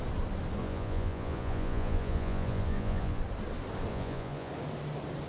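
Wind buffeting the microphone over surf and choppy water, as a pontoon boat's Suzuki outboard motor runs through the inlet chop. About four and a half seconds in, the wind rumble eases and a steady low engine hum comes through.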